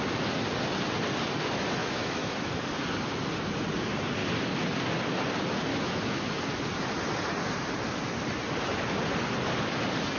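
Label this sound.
ocean waves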